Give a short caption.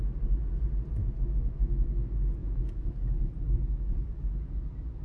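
Steady low rumble of a car driving along a road, engine and tyre noise.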